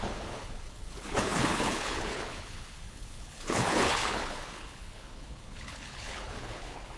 yokohama, harbour park, sea waves
At the harbour park in the night. Sea waves under a small passenger bridge. Mild wind on a warm summer night.
international city scapes - topographic field recordings and social ambiences
28 June 2011, 17:30